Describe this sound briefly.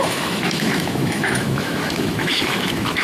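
A French bulldog puppy and a Staffordshire bull terrier puppy panting and snuffling as they play-wrestle, with irregular short scuffs and clicks of paws on the gravelly dirt.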